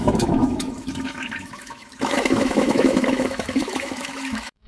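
Rushing, gurgling water in two surges: the first fades over about two seconds, the second starts about two seconds in and cuts off sharply near the end.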